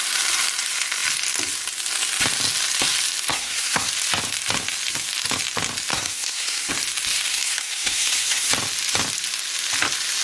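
Eggs and fresh spinach sizzling in a nonstick frying pan, with a plastic spatula tapping and scraping against the pan as the spinach is turned. The steady sizzle runs under many quick taps, about two a second from about two seconds in.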